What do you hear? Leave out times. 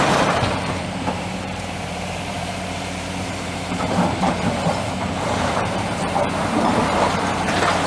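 Large diesel engines of a hydraulic excavator and an articulated dump truck running steadily.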